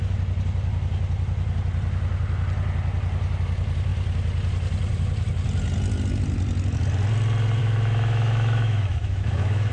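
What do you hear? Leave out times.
Kymco AK550 maxi-scooter's engine running at road speed, picked up close by a camera mounted on the bike, over steady wind and road noise.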